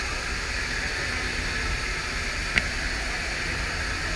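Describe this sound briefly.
Steady roar of a jump plane's engine and the wind rushing past its open door in flight, a deep rumble under a constant hiss.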